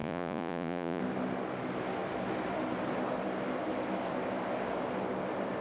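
C-130 Hercules turboprop engines and propellers running: a loud, steady hum of several held tones over a rushing noise, with no change in pitch.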